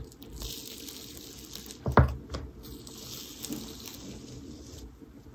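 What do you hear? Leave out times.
Thin plastic film seal being peeled up off a tub of sticky slime: faint crinkling and peeling rustle in several stretches.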